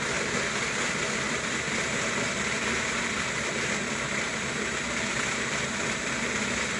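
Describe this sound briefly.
Wooden slat mill running under a trotting dog: its slats and rollers make a steady, unbroken rolling noise.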